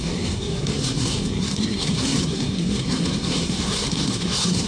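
Steady low background rumble with faint, scattered crinkles of a plastic bag as a gloved hand works food out of it.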